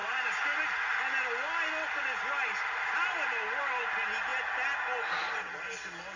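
Football game broadcast audio: a commentator talking over steady stadium crowd noise.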